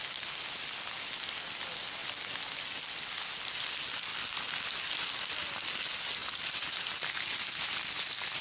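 Crabs sizzling on a hot stone slab over a wood fire: a steady frying hiss dotted with many small crackles, cutting off abruptly near the end.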